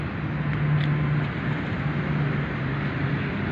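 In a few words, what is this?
traffic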